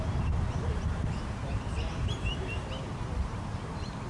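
Small birds chirping in short high notes, a little cluster of chirps about two seconds in, over a steady low rumble.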